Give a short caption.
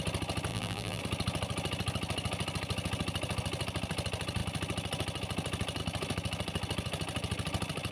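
Engine of the mine's water pump running steadily at constant speed, feeding high-pressure water jets that hiss as they blast the sand walls of the pit.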